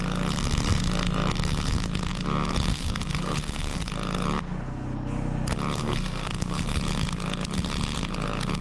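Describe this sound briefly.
YesWelder DP200 MIG welder arc running in pulse mode, a steady loud crackle and sizzle as wire feeds into the corner of steel angle iron, throwing a lot of spatter.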